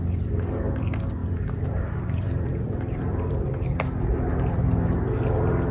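Common brushtail possum chewing and biting a piece of frozen banana, with a few sharp clicks from its bites, over a steady low hum.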